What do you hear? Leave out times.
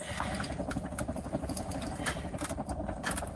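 A few sharp knocks and taps on the ice as a caught fish is handled and unhooked beside an ice-fishing hole, over a steady low background noise.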